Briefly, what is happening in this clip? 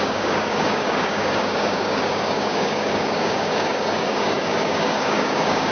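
Flood-relief pumps running steadily: an even rushing noise with a low, constant hum beneath it.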